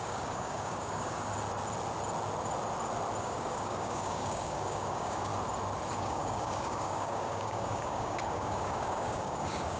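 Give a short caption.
Crickets chirping in a steady, continuous high-pitched chorus over a low even background hiss.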